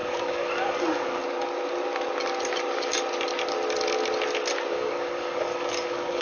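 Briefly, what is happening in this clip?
Scattered metallic clicks and clanks from a long-handled wrench on the connecting-rod cap bolts of a Mercedes OM 460 diesel block as they are tightened, over a steady faint hum.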